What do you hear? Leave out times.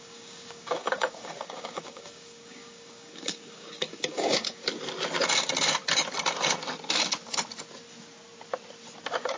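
Small plastic toy playset parts being handled.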